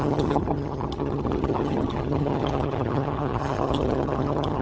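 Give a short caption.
Wind buffeting the camera microphone over the rumble of fat-bike tyres rolling on the trail, with scattered small clicks and rattles from the bike.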